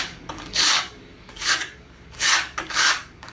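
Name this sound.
trowel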